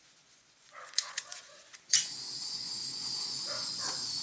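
A few light clicks, then a sharp click a little past one and a half seconds in, followed by a steady high hiss: a handheld butane torch being lit and left burning.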